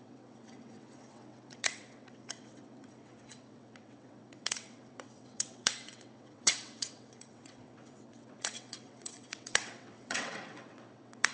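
Sharp snaps and clicks of 3D-printed plastic face-shield headbands being pried off a stacked print by hand as the thin layers between them let go, about a dozen irregular snaps with the loudest a little past halfway, and a short rustle of plastic near the end.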